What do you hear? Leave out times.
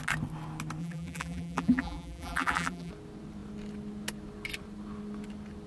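Scattered small clicks and taps of plastic and metal parts being fitted into a laptop chassis, with a small screwdriver turning screws.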